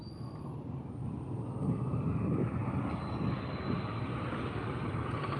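Motorcycle tricycle's engine running steadily, growing louder about a second in.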